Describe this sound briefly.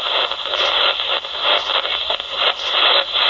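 Shortwave AM reception on a CommRadio CR-1 receiver as it is tuned across the bands: steady hiss and static with short whistling tones coming and going. The sound briefly cuts out several times.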